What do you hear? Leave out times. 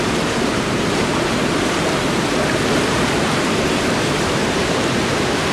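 Koshi River in high flood rushing past, a loud, steady rush of water.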